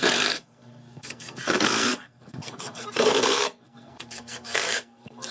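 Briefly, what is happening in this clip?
Cordless drill driving screws into wood in a string of short bursts.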